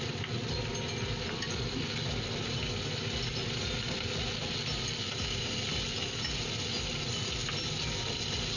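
Chicken wings frying in butter in a saucepan, a steady sizzle, with a few light clinks of the utensil against the pan as the wings are turned.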